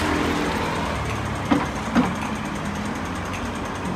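Street traffic: a car passing close by, its engine note fading away over a steady hum of traffic. Two short, sharp sounds come about one and a half seconds in.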